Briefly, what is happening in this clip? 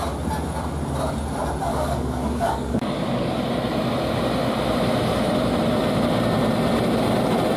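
Heavy diesel truck running with a steady low engine drone.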